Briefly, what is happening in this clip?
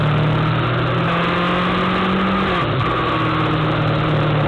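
Suzuki GSX750F motorcycle's inline-four engine under way, over steady wind and road noise.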